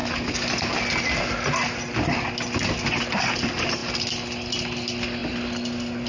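Dogs' claws clicking and tapping on wooden deck boards as several dogs move around sniffing each other, with a couple of short, louder noises about two and three seconds in, over a steady low hum.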